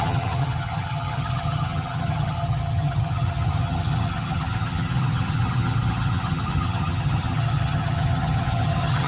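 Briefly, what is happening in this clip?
LS1 5.7-litre V8 idling with a ticking, knocking noise in its running. The owner cannot tell whether it is a lifter tick or a spun bearing.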